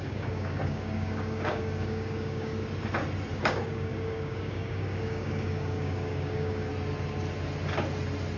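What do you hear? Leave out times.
Hitachi Zaxis 210F amphibious excavator's diesel engine running steadily under work, with a higher whine that comes and goes.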